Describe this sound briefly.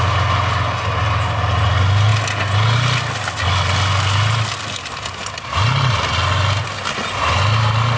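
T-55 tank's V12 diesel engine running hard as the tank drives, with the rattle of its tracks; the engine note drops and picks up again several times as the throttle is worked.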